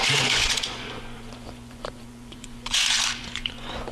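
Short bursts of crinkly rustling from hands on the plastic spikes and thumbtacks of an acupressure mat, one near the start and another about three seconds in, over a faint steady low hum.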